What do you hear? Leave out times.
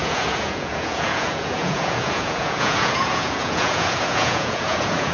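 Busy communal dishwashing: a steady din of many steel plates and dishes clattering and being stacked, with short sharper clashes standing out now and then.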